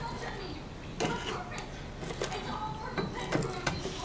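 Manual hand-cranked can opener being turned around the rim of a tin can, cutting the lid with a series of irregular clicks and crunches.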